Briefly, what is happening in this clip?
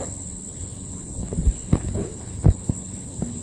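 Steady, high-pitched insect chorus droning in the background.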